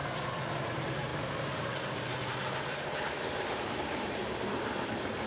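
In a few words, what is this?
freight train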